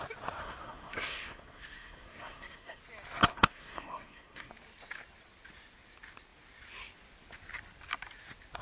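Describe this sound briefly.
Water sloshing and splashing around a small inflatable boat out on a river, in irregular bursts.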